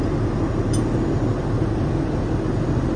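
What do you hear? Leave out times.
Steady low rumble of a Boeing 787-10's cabin in flight: engine and airflow noise.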